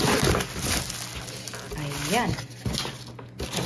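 Plastic wrapping crinkling and a cardboard box rustling as a bagged steam iron is lifted out, busiest in the first second and softer handling after.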